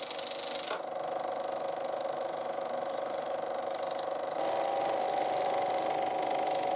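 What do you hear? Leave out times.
Elmo Super 8 film projector running: a steady mechanical whir of the motor, fan and film transport.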